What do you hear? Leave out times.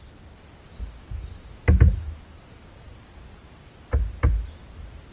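Two quick double knocks against the plastic hull of a sit-on-top kayak.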